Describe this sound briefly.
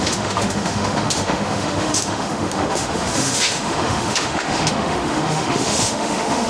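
A steady rumbling din with many short, irregular clacks and knocks throughout.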